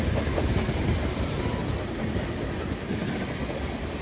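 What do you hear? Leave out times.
Freight cars of a long manifest train, boxcars and tank cars, rolling past at speed: a continuous loud rumble of steel wheels on rail with a clickety-clack of wheels over the rail joints.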